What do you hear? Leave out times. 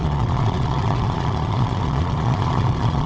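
P-51D Mustang's Packard Merlin V-12 engine running steadily at power.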